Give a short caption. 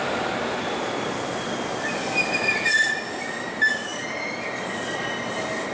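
JR Kyushu 787-series electric train rolling slowly past along a station platform with a steady rumble of wheels on rail.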